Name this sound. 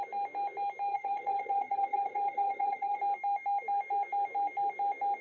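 weather radio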